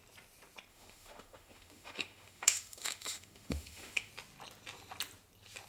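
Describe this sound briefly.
Close-miked chewing of a mouthful of naan and meat curry.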